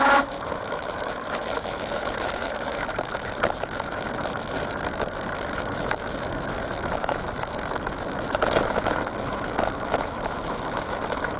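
Mountain bike rolling fast down a dirt trail: steady rushing tyre noise on the packed dirt and gravel, with frequent rattles and knocks from the bike over bumps. A short squeal sounds right at the start.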